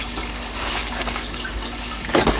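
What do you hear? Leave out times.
Plastic bottles, jars and containers being picked up, handled and set down on a granite countertop.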